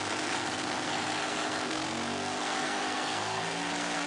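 Drag car's engine held at high revs through a burnout, its rear tyres spinning on the pavement. The engine note climbs in steps from about halfway through.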